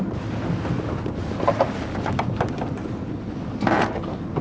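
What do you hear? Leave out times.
Handling noises on a light aircraft's metal wing during a pre-flight check: scattered clicks and knocks.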